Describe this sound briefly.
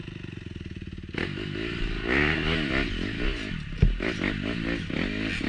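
Off-road motorcycle engine revving up and down again and again under riding, with knocks and clatter from the bike.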